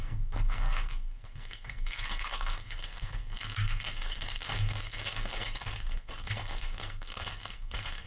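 Foil wrapper of a Magic: The Gathering play booster pack crinkling in the hands and being torn open, a dense run of crackling through the middle.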